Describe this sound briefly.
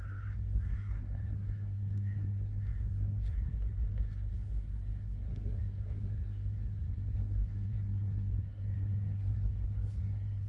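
A steady low motor drone.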